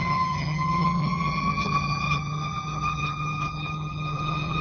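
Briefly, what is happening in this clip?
Fire engine siren wailing, heard from inside the cab.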